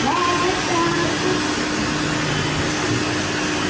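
Steady hum of several robot vacuum cleaners running on a mattress, with a brief rising tone a fraction of a second in.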